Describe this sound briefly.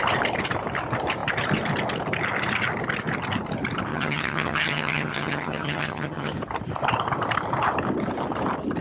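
Wind and road noise from a KTM 1290 Super Adventure S on the move: an uneven noise that swells and falls, with no clear engine note.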